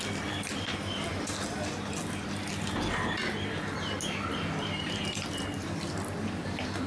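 Close-up eating sounds of people eating rice and curry by hand: wet mouth and lip smacks and small soft clicks. One sharper click comes a little past halfway.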